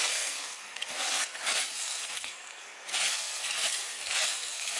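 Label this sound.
leaf litter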